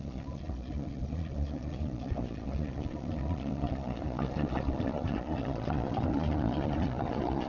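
Narrow-gauge steam locomotive and its carriages running slowly past: a low rumble that grows louder as the train comes closer, with sharp clicks and clanks of wheels and running gear on the track from about two seconds in.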